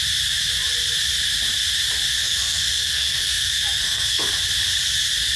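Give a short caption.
Steady forest insect chorus, a continuous shrill drone of cicadas and crickets, with a low rumble underneath.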